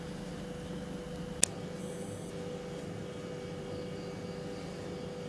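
A single sharp click of a gas stove burner being lit, over a steady hum with a faint steady tone.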